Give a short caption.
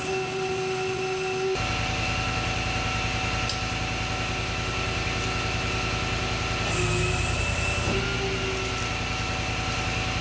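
Electric overhead hoist running steadily as it lifts a failed cell out of a 36-volt industrial battery, a low hum under a steady whine.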